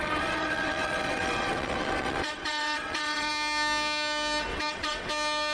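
Several vehicle horns honking together. From about two and a half seconds in, one loud air horn takes over in long blasts broken by a few short gaps.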